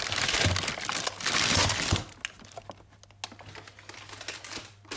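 Crumpled paper takeaway bag and plastic-wrapped toy capsules crinkling and rustling as the capsules are tipped out of the bag. The crinkling is dense for about two seconds, then thins to a few scattered small crinkles, with a brief rustle near the end.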